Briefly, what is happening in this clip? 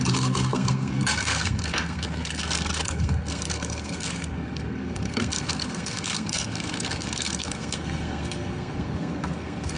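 Clear plastic bags crinkling while small hard plastic figure pieces are unwrapped and handled, with sharp clicks and taps as the pieces are set down and fitted together.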